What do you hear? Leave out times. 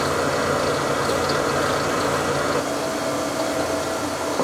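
Stainless-steel electric rice-flour mill running steadily as it grinds rice into flour, with a humming motor.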